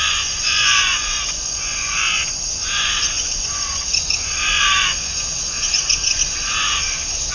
Soundscapes > Nature
Tinamou bird Peruvian Amazon jungle sound
undulated tinamou in the Peruvian amazon
bird, jungle